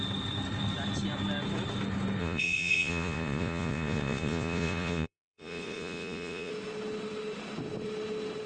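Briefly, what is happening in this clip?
Riding inside a moving toto (battery e-rickshaw): steady road rumble and body rattle.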